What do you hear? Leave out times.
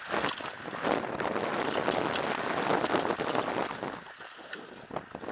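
Downhill mountain bike ridden fast down a dirt trail: tyres rolling and skidding over dirt and stones, and the bike rattling over the rough ground. Wind rushes on the microphone, rising and falling.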